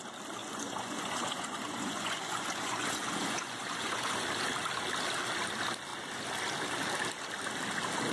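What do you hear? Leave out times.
Steady rushing and trickling of water over the stone waterfalls and shallow rocky stream of a backyard pond.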